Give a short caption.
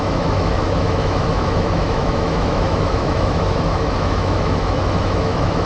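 Cessna 208 Caravan's Pratt & Whitney PT6A turboprop and propeller droning steadily, heard from inside the cockpit on approach to the runway.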